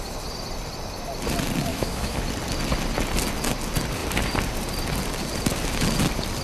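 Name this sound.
ambience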